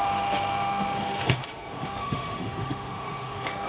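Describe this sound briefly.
Steady whine and air rush of running aircraft machinery, heard inside an airliner by its door.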